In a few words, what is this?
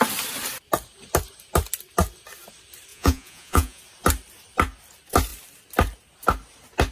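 chopping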